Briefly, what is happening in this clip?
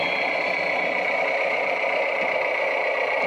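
Diesel railbus engine sound from the ESU LokSound 5 decoder in a Heljan OO-gauge railbus model, played through its small onboard speaker.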